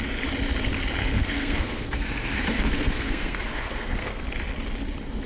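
Wind rushing over the microphone and mountain bike tyres rolling over a dirt trail, a steady noisy rumble with a few short knocks from the bike.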